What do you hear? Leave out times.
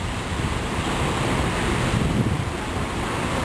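Water jetting from a broken fire hydrant in a tall column and splashing down, a steady rushing noise throughout.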